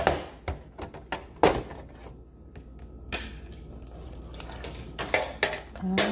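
Sharp, irregular clicks and taps of a trading-card pack's packaging being handled and opened, then quieter rustling. A voice comes in near the end.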